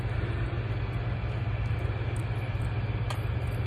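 Room tone: a steady low hum under an even hiss, with one faint click about three seconds in.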